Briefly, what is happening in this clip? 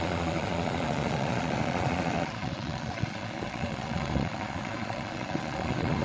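Two-wheel hand tractor's single-cylinder diesel engine running steadily as it pulls a trailer along a dirt road, with the trailer rattling.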